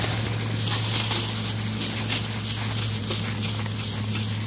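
Paper towel rubbing over a plastic truck headlight lens coated in WD-40, a continuous scratchy wiping with many small strokes, over a steady low hum.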